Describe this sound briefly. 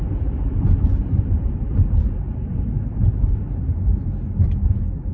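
Cabin noise inside a Range Rover L322 slowing from highway speed to a stop: dense tyre and wind noise that steadily fades as the SUV slows, leaving a low, steady engine hum at idle. A few short knocks come through along the way.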